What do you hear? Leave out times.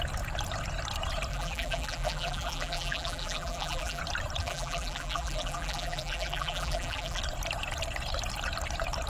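Shallow creek water trickling and splashing over and between rocks: a steady babble of many small splashes.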